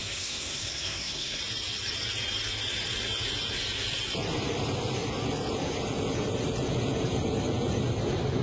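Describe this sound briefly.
Delta-wing fighter jet's engine running loud and steady as the jet rolls along a road, with a thin high whine over the noise.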